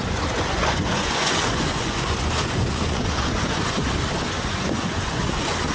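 Small sea waves washing and splashing over rocks at the shoreline, with wind buffeting the microphone as a steady low rumble.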